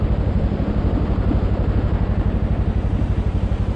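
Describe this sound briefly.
Motorcycle engine running at low speed, a steady low throb, over the rush of river water pouring across a concrete causeway.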